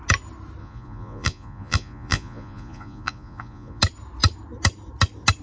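Hammer blows tapping flat the end of a swing's handle fitting so it will fit onto the bolt: about a dozen sharp strikes, two or three a second, with a short lull of lighter taps around the middle.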